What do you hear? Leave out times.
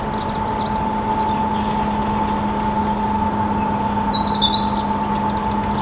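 Songbirds chirping and singing over a steady mechanical hum from the moving narrowboat.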